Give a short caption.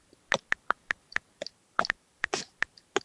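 Key clicks from typing on an iPad's on-screen keyboard: a quick, irregular run of short, sharp ticks, one per key press.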